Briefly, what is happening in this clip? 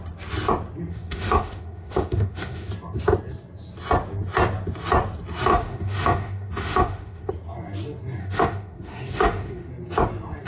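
A knife slicing carrots on a wooden cutting board.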